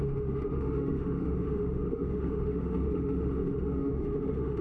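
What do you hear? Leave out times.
Snowmobile engine running under steady throttle while riding.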